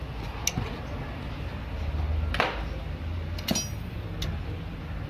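Metal hand tools clinking and tapping against the engine's timing-belt parts: a few separate sharp clicks, one with a brief metallic ring, over a low steady background rumble.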